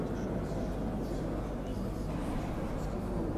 Cologne, Rautenstrauch-Joest-Museum - Entrance hall
Ambience in the foyer of the Rautenstrauch-Joest-Museum/ Cultures of the world.
During the break of a symposium groups of people stand around, talking. From the cafeteria the sound of removing dishes from the tables and preparing coffee.
Cologne, Germany, September 2013